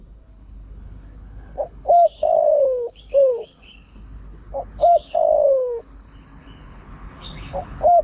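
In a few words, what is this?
dove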